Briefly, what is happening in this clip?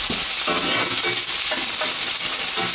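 Hamburger steaks searing in a hot cast iron skillet, sizzling steadily, while a metal spatula scrapes and taps against the pan now and then as the patties are pressed flat.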